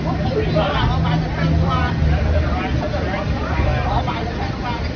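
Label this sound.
funicular tram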